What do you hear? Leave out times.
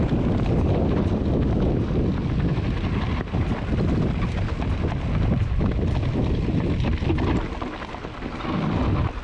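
Mountain bike descending a loose, rocky dirt track: steady wind noise on the camera's microphone, with the tyres crunching over stones and many small knocks and rattles from the bike.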